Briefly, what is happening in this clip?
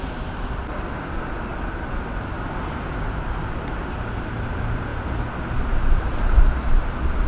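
Road traffic and vehicle noise, steady, swelling in places.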